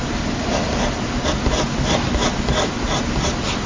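Graphite pencil scratching faintly on drawing paper in a run of short sketching strokes, roughly two to three a second.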